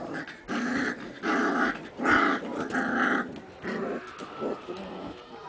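Standard Poodle puppies growling in play as they wrestle: a run of about five loud, rough growls between a half and three and a half seconds in, then fainter, shorter growls and whines.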